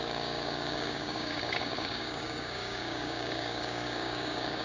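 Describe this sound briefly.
Small brass model steam engine (Microkosmos, 6 mm bore, rotary-valve steam distribution) running fast on live steam, a steady mechanical buzz.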